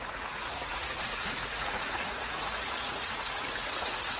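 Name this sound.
fountain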